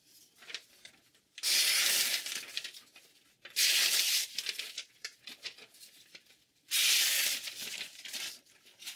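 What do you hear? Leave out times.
Sheets of paper being sliced on the edge of a knife held in a sharpening-system clamp.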